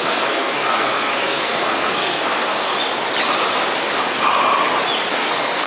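Steady hiss of a small creek's running water, with a few faint short chirps of birds scattered through it.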